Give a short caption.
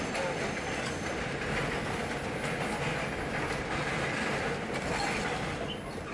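New York City Subway R42 train running at speed on an elevated steel structure, with a continuous rumble and wheels clicking over rail joints.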